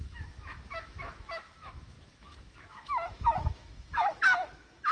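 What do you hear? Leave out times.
Domestic turkeys calling in a run of short, separate calls that grow louder.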